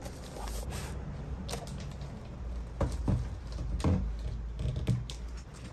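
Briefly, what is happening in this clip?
Hands unpacking a laptop box: the laptop in its protective wrap and the white cardboard insert are lifted out and handled, with soft rustling and scraping, scattered clicks and a few sharp knocks.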